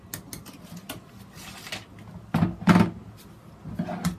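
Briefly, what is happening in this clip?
Handling noise while tying a moss-packed plant onto a plastic grid mounting board with fishing line.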